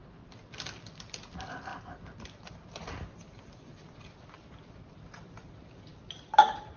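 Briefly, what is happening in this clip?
Baby macaque licking and sucking at an ice lolly: soft, irregular wet smacking clicks.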